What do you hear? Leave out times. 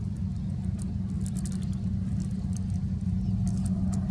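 A steady low rumble with a hum in it.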